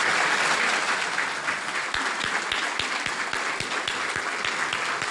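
Audience applause dying away, then steady sharp hand claps, about four a second, from about two seconds in.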